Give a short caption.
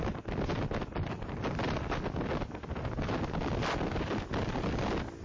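Loud wind buffeting on the microphone from riding at speed on a motorcycle, mixed with the engine and road noise of a group of motorcycles and scooters riding alongside.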